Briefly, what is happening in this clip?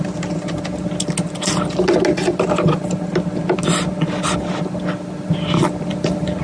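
Eating cup ramen.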